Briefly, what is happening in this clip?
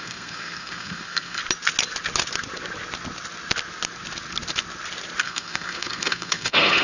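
Lumps of charcoal being laid on the ash of a charcoal fire pit: scattered clinks, scrapes and rustles.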